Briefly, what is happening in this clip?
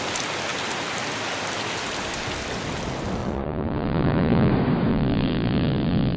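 Steady rain falling on a pond, a dense even hiss.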